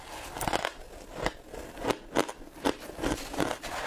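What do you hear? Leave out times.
Close-up crunching and chewing of mouthfuls of freezer frost, a dense run of crisp crackles, along with a metal spoon scraping and scooping the frost in a metal pot.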